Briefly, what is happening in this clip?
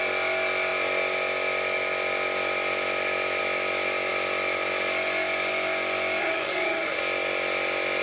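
Air compressor running steadily to feed a paint spray gun: a constant hum with a high whine that does not change pitch.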